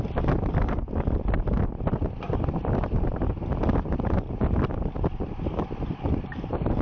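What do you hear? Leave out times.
Loud wind buffeting the microphone of a bicycle-mounted camera at a road-riding speed of about 35 km/h, gusting unevenly throughout.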